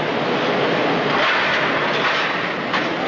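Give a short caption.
Steady mechanical din of steel-mill machinery in a coil-handling bay.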